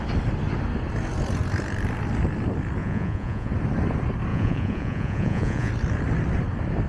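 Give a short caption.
Steady rumble of a motorcycle on the move, with wind on the microphone and the road noise of surrounding town traffic.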